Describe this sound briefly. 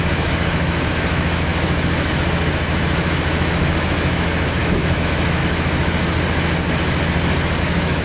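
Large vertical band sawmill running, a steady low hum under a loud, even rushing noise.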